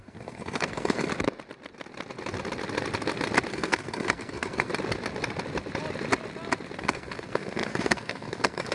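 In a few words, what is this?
paintball marker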